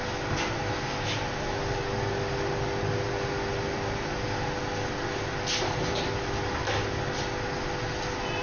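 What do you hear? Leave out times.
A steady mechanical hum with a few light clicks scattered through it.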